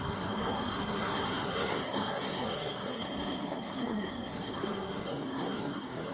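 Passenger train hauled by an electric locomotive running through a station, its coaches rolling past at speed: a steady rumble of wheels on rails with a faint, intermittent hum.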